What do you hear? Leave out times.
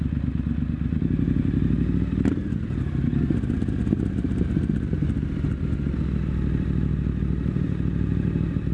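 Triumph Scrambler 900's parallel-twin engine running steadily as the motorcycle rolls slowly, heard close up from the rider's seat inside a concrete underground car park.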